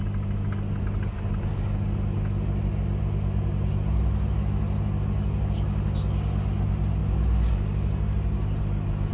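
Heavy truck's diesel engine running steadily under way, heard inside the cab as a low drone with road noise; the low end swells briefly twice, about halfway through and again near the end.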